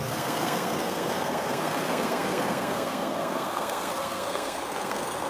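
A floor squeegee pushing wet epoxy-and-sand slurry across concrete, a steady scraping with a brief lull near the end.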